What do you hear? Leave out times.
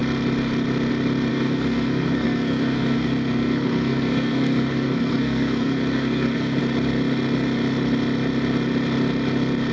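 A small boat's engine running steadily at an even speed, with no change in pitch or loudness.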